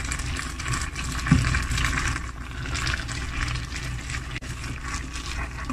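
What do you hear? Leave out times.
A thick dried-fruit stew simmering in a pot, bubbling and crackling as a wooden spoon stirs through it.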